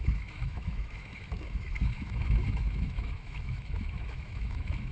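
Racing canoe under way, heard from a camera mounted on the hull: paddles working the water and water rushing along the hull, under an uneven low rumble of wind on the microphone.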